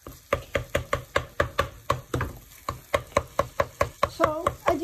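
A spoon knocking rapidly against a saucepan, about four or five strikes a second, as ground chicken keema is broken up while it cooks.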